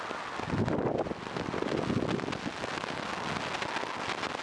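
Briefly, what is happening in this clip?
Steady wind rumble and buffeting on an outdoor camera microphone, with faint shouts from the pitch coming through now and then.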